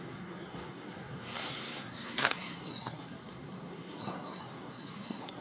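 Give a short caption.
European robin singing faintly.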